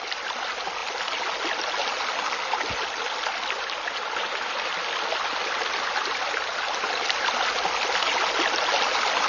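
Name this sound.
waterfall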